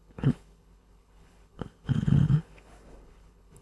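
A man's sleepy breathing sounds: a short low snort, then about a second and a half later a rough, low snore-like sound lasting about half a second.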